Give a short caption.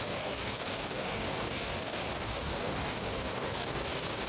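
Water from a tiered fountain and its ring of arching jets splashing steadily into the basin, a continuous rushing wash.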